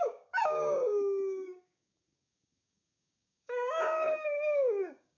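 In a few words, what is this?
dog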